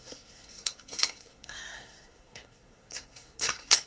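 Paper envelope and packaging tape being handled and pulled open: several short sharp crinkles and rips, with one longer scratchy rip a little under two seconds in.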